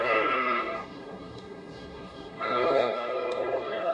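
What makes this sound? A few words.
train horn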